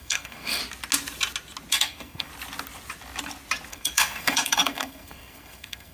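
Irregular light metal clicks and taps as the grinder head and its bolts are slid round and set on an aluminium mounting rail with an Allen wrench. The sharpest knocks come about a second in and about four seconds in.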